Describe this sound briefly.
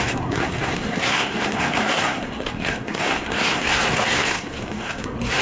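Plastic courier mailer and clear plastic wrapping crinkling and rustling as a parcel is unpacked by hand, in a quick irregular run of sharp scrunches.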